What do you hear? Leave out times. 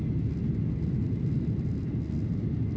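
Steady cabin noise of a Boeing 737-800 climbing after takeoff, heard from a window seat by the wing: a loud, even low rumble of its CFM56-7B turbofan engines and rushing air, with a faint high steady whine above it.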